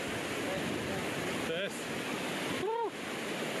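Hot-spring water running steadily over shallow travertine cascades and pools, a continuous rush of flowing water.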